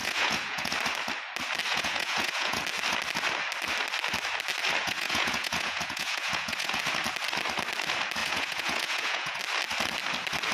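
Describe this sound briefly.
King Bird 'Gatling Gun' 380-shot roman candle firing comets in rapid succession, a dense, steady stream of pops and crackling.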